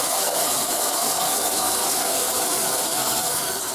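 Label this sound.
running water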